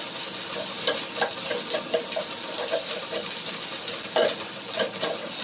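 Silicone spatula stirring a shredded-chicken and onion filling in a nonstick pan, with soft irregular scrapes and taps against the pan, the loudest about four seconds in, over a faint sizzle of the frying filling.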